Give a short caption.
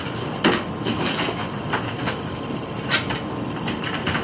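Baby rabbits hopping and scrabbling on a cloth sheet over a plastic pool floor: a few scattered soft thumps and rustles at irregular intervals.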